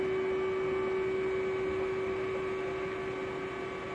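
Hydraulic pump running with a steady whine while it tilts up a trailer deck loaded with a stack of hay bales.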